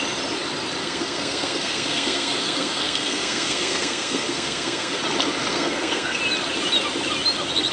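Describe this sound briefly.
Outdoor background noise, a steady rush, with small birds chirping over it.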